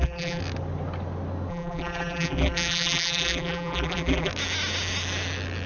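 A baitcaster reel's drag ratchet rattling as a hooked fish pulls line off against the drag, in three long runs with a few short clicks between the second and third. A steady low hum runs underneath.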